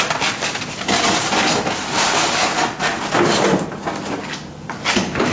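Kitchen handling noises during cooking prep: rustling and light clatter, with one sharp click near the end.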